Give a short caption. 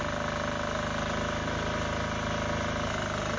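Portable engine-driven generator running steadily, supplying power for welding a burst 36-inch water main.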